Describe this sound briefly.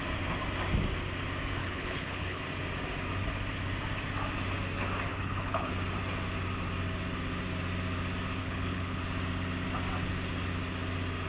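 Komatsu PC200-8 hydraulic excavator's diesel engine running steadily as it digs and loads sand, its note shifting as the hydraulics take up load, with a few sharp knocks along the way.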